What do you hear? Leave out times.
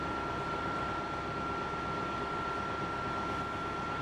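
A diesel transit bus's Detroit Diesel Series 50 engine idling steadily, with a constant high-pitched tone over it.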